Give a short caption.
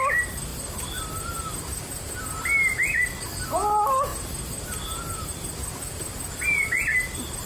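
A bird calling.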